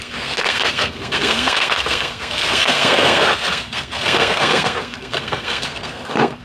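Plastic bubble wrap crinkling and crackling as it is pulled off cardboard boxes, with one sharp knock near the end.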